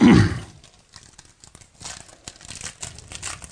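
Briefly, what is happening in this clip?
Foil wrapper of a trading-card pack being torn open by hand.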